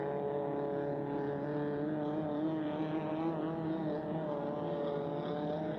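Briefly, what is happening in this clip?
Vintage inboard racing hydroplane engines running continuously, their pitch wavering and gliding up and down as the revs change, with more than one engine at times.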